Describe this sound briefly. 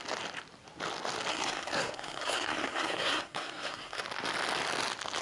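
Clear plastic garment bags crinkling and rustling as packets of children's clothes are handled and shifted, in irregular spells with a few short pauses.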